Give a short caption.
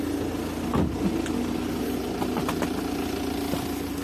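Car engine idling steadily while it warms up after a start.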